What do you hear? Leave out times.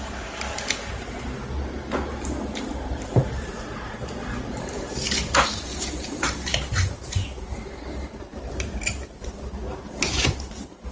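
Metal tweezers clicking and scraping on the plastic frame and circuit board of an opened Alcatel One Touch Pixi 3 phone during screen replacement: scattered small clicks.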